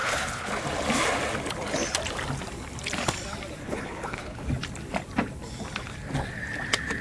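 Small waves lapping and splashing against the side of a boat on a calm sea, with scattered light knocks and clicks. A steady high tone starts near the end.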